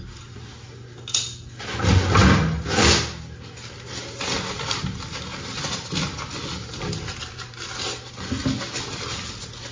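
Small metal clinks, knocks and rustling from hands and a tool working the packing nut on a sink's angle-stop shutoff valve, tightening it to stop a leak at the stem. The loudest knocks come about two and a half seconds in, then lighter clicking and rustling go on until near the end.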